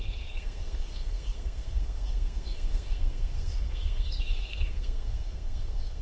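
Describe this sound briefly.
Outdoor bird chorus: small birds chirping.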